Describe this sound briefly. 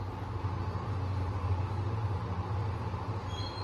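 Steady rumble of a vehicle running.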